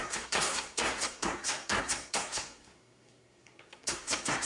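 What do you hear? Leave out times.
Plunger-style Slap Chop hand chopper being slapped down repeatedly on pickles.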